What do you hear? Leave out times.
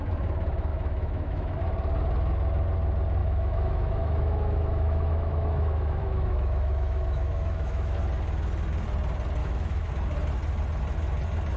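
Farm tractor's diesel engine running steadily while pulling a disc harrow, heard from inside the cab.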